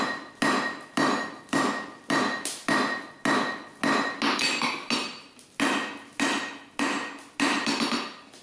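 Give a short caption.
Hand hammer striking a red-hot steel bar on an anvil, drawing it down.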